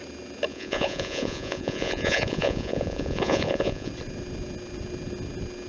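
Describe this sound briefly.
Handling noise from a small camera being picked up and moved about: its microphone rubs against hands and cloth in a rough rumble.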